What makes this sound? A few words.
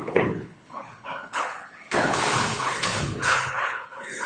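dog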